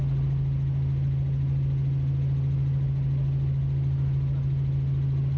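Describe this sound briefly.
Helicopter cabin noise heard from inside: a loud, steady drone with a strong, constant low hum.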